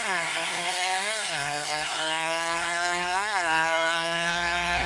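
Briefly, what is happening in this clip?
Yamaha F1ZR 116cc two-stroke drag-bike engine accelerating hard from the launch.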